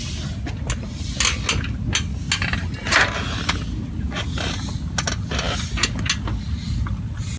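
A bicycle being handled and ridden off: a string of sharp mechanical clicks and clanks from the bike, the loudest about three seconds in, over a steady low rumble. All of it cuts off suddenly just before the end.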